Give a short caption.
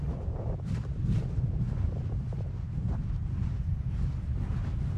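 Lava fountains along an erupting basaltic fissure: a steady deep rumble with frequent sharp pops and cracks from bursting spatter. Wind buffets the microphone.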